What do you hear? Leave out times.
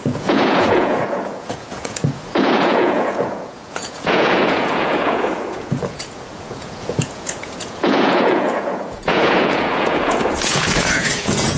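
A handgun gunfight.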